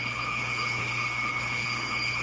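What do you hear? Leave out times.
York YK centrifugal chiller running at about 86% load: a steady mechanical drone with a low hum and a constant high-pitched whine.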